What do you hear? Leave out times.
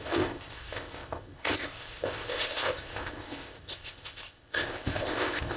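A long cardboard parcel box being handled and opened: scattered rustling and scraping of cardboard with irregular sharp taps and knocks.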